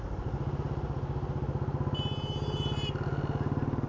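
Motorcycle engine running steadily while riding, with a high-pitched beep lasting about a second, about two seconds in.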